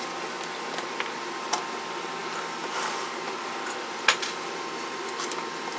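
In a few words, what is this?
electric screwdriver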